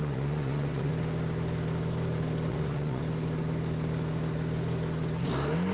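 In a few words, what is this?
car engine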